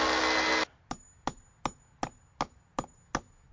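Hammer drill boring into the stone wall's mortar, stopping abruptly about a second in. Then about eight sharp, evenly spaced knocks, roughly three a second: a metal expansion shield being hammered flush into the fresh hole.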